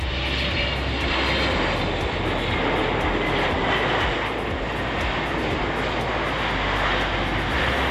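Jet engines of a Boeing 777-200 airliner, a loud, steady rush of noise, as it touches down about four seconds in and rolls out along the runway.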